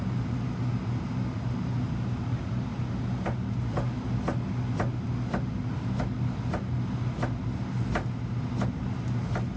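Kitchen knife cutting stacked slices of a white vegetable into sticks on a plastic cutting board: sharp knocks of the blade on the board, roughly one every half second, starting about three and a half seconds in, over a steady low hum.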